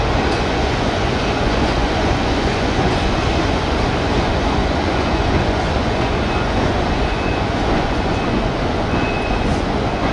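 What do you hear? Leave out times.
A diesel-hauled heritage train of coaches and wooden goods vans rolling along a station platform: steady rumble of wheels and engine.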